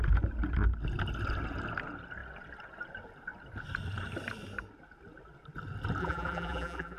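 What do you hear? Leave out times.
Scuba diver breathing underwater through a regulator.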